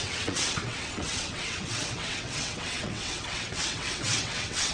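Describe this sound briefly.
Hand air pump inflating an inflatable kayak through a hose.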